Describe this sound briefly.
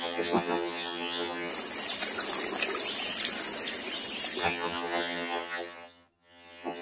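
Tropical forest ambience.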